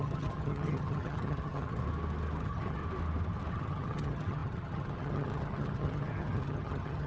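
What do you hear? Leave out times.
Steady low drone of a car's engine and tyres heard from inside the cabin while driving at road speed.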